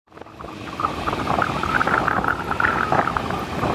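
Wind buffeting the microphone with road noise from a moving scooter, fading in after a brief silence and growing louder.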